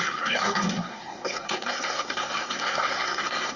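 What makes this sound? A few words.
ladle and kadhai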